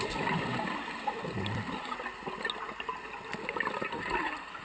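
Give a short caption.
Scuba diver breathing through a regulator underwater: exhaled bubbles gurgling, swelling and fading in slow breath cycles, with stretches of higher hiss between them.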